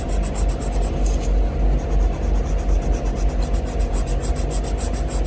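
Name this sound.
coloured pencil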